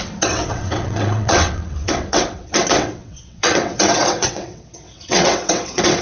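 Metal spoon scraping and clinking against a metal kadai in repeated quick strokes, stirring a sauce.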